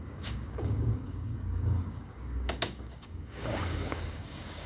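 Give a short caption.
Pliers working the spring hose clamps on an LPG gas-phase filter: small metallic clicks and handling noises.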